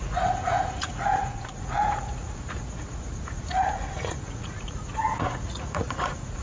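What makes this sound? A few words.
dog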